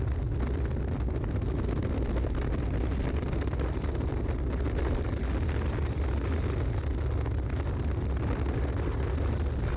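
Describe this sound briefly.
Heavy, steady wind buffeting on the microphone of an engineless soapbox cart coasting downhill at speed, around 50 km/h, mixed with the rolling rumble of its small wheels on the asphalt.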